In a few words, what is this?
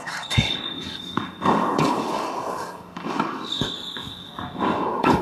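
tennis racket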